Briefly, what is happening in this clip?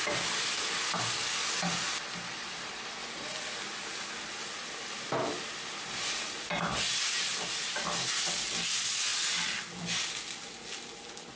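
Minced meat and watery tomato sauce sizzling in a stainless steel frying pan while a wooden spatula stirs and scrapes it, with short knocks from the strokes.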